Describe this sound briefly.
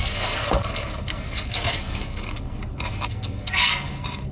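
Someone eating close to the microphone: chewing and crunching with small scrapes and clicks, over a steady low hum.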